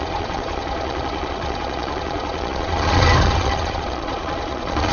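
Hero Xpulse 200's single-cylinder engine running, with a steady mechanical valve-train noise, swelling in level twice: about three seconds in and near the end. The owner takes this noise for valve trouble that began after the engine overheated, and suspects the valve clearances are out of spec.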